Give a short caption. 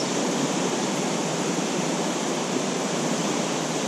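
Steady, fairly loud rushing white noise that runs without a break through the night.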